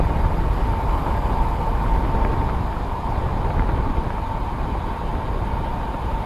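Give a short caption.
Wind buffeting the helmet-mounted microphone and road-bike tyres rolling on asphalt during a downhill descent, with a thin steady whine running through it.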